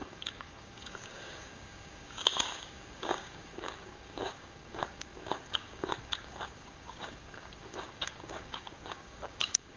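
Close-miked eating: a loud crunchy bite into a whole fresh red chili about two and a half seconds in, then steady chewing of crisp green papaya salad with short wet crunches and mouth clicks. A sharp click comes near the end as more food goes into the mouth.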